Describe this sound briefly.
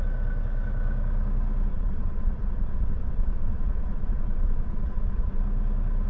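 Volvo semi truck's diesel engine running steadily with a low drone.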